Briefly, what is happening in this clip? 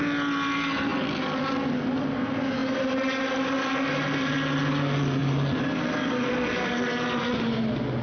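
Several Super GT race cars running through a sequence of bends. Their engine notes overlap, rising and falling as the cars lift off and accelerate.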